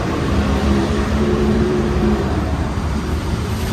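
Steady low rumble of street traffic, with one vehicle's engine note standing out over it for a second or two in the middle.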